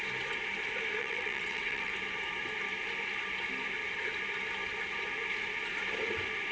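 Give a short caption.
Swimming pool water heard from underwater.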